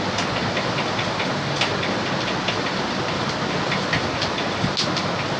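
A spatula stirring rice flour into cooked semolina in a non-stick kadai, scraping and tapping against the pan in irregular clicks, with one sharper knock about four and a half seconds in. A steady hiss lies underneath.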